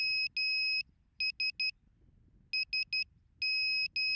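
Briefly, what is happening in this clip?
FPV quadcopter's brushless motors whining, rising in pitch.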